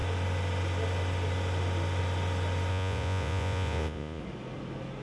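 Steady low drone of a heavy vehicle's engine running, with a constant hum and overtones, cutting off abruptly about three-quarters of the way through.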